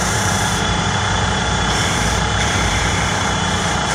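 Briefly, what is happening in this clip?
Electric wood-turning lathe running steadily while a wooden piece is turned on it.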